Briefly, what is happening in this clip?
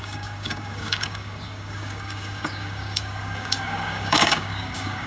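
Metal tools knocking and clinking against an alternator housing as it is dismantled.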